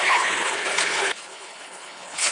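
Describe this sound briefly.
Fishing rods knocking and clattering as they are handled and pulled from a pickup truck bed.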